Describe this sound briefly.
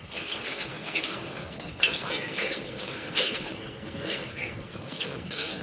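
Water from a bathroom sink tap running and splashing irregularly.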